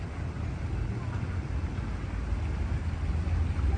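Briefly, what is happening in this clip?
City street traffic as a steady low rumble.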